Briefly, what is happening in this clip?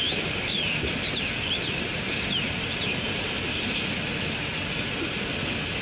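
Steady, high-pitched insect drone of the bush.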